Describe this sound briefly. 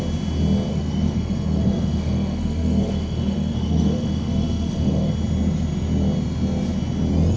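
ENC Eldorado Transit city bus heard from inside: a steady low engine rumble with several high, steady whining tones.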